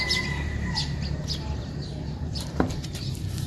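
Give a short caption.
Birds calling and chirping in short repeated notes over a steady low background.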